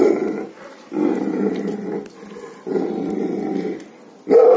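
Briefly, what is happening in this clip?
A chained Gaddi dog barking over and over, the barks often coming in quick pairs, with growling between them.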